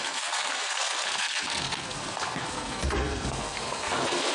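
Cooked snails in their shells clattering as they are tipped from a colander into a frying pan of onions, a dense run of small clinks over frying sizzle. There is one dull knock about two and a half seconds in.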